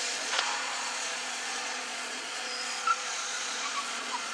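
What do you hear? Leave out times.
A steady mechanical hum with no clear rhythm.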